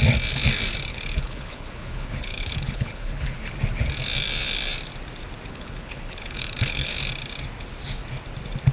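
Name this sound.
fishing reel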